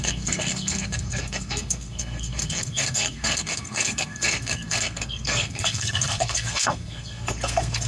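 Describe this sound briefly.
Fishing rod and reel being handled and wound in: a run of irregular clicks and rattles.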